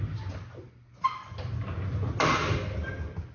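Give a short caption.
A 1971 Skiroule RT500 snowmobile dragged out across a concrete floor in three tugs, scraping and rumbling.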